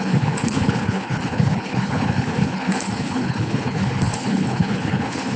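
Steady low background hum with a few short, sharp clicks of a computer mouse and keyboard, some in quick pairs, as pin numbers are entered.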